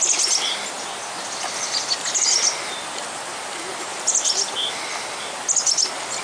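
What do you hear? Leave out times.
Red squirrel nibbling and cracking birdseed at close range.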